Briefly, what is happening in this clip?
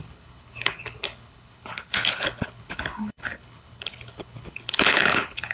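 Interlocking toy building blocks handled by hand on a tabletop: about five separate clacks and scuffs as pieces are pushed together and set down.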